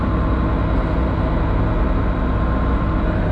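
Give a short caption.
Diesel engine of a tracked heavy-equipment machine running steadily under load, heard from inside its operator's cab.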